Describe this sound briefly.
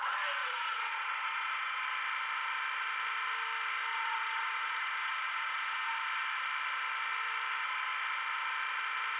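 DCC sound decoder in a Heljan Class 15 diesel model, playing the locomotive's diesel engine idling through the model's small speaker. The idle is a steady drone with slight swells and little deep bass.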